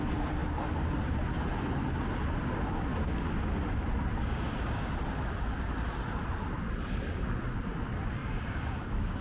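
Steady city street ambience: a continuous low rumble of road traffic with no single event standing out.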